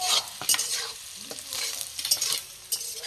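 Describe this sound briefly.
Onions with freshly added red chilli powder sizzling in hot oil in a kadai, stirred and scraped around the pan in irregular strokes, as they are slowly stir-fried (kosha).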